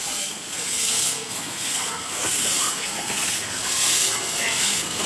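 Narrow-gauge steam locomotive running slowly past at close range, its steam exhaust hissing in regular chuffs about two a second, with the rumble of its coaches on the rails beneath.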